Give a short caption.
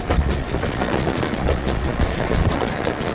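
Steam-hauled train behind GWR 4500 class small prairie tank No. 4566 running at speed, its wheels clicking rapidly over the rail joints. It is heard from an open carriage window, with a fluctuating wind rumble on the microphone.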